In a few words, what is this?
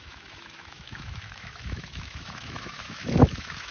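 water fountain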